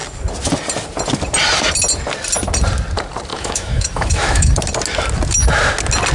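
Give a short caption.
Indistinct voices mixed with scattered clicks and knocks.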